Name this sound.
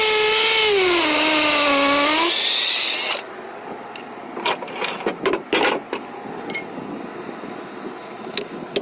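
cordless drill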